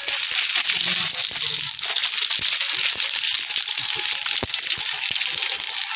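Hot oil in an aluminium kadai sizzling and crackling as cumin is dropped in. It starts abruptly just after the spice goes in and runs on steadily, with a couple of sharper pops.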